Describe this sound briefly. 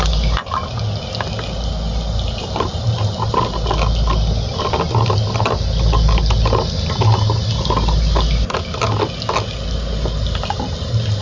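Frying sizzle from a pan of fries on a miniature electric stove: a steady hiss with a rhythmic low pulse.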